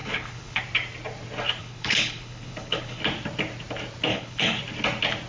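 Irregular small clicks and taps, about two or three a second, of an AN fuel-line fitting being handled and threaded by hand onto the fuel pressure regulator, over a low steady hum.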